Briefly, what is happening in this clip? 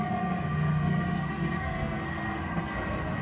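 Odakyu 3000 series electric train running, heard from inside the passenger car: a steady low rumble of wheels on rail with several thin whining tones from the traction motors and inverter, some drifting slightly in pitch.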